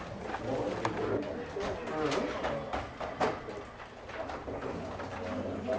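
Low murmured chatter of several people talking at once around a conference table, with papers rustling and a few sharp clicks and knocks.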